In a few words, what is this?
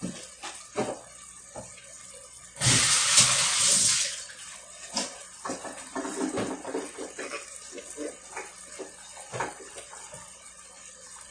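water tap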